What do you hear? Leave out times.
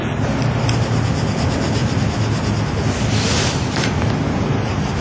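Pencil scratching and rubbing across sketchbook paper in quick sketching strokes.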